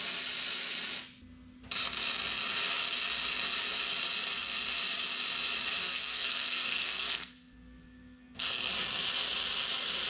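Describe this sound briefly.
Electric arc welding on steel rake tines.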